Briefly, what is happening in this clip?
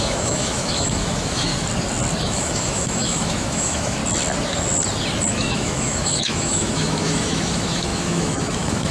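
A Rottweiler licking and mouthing a cupcake.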